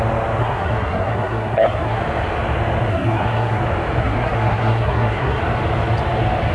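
Pilatus PC-12's single Pratt & Whitney PT6A turboprop engine running steadily at low taxi power, a low hum with a whine on top. A short high beep sounds about two seconds in.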